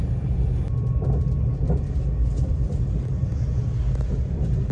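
Passenger train running, a steady low rumble heard from inside the carriage.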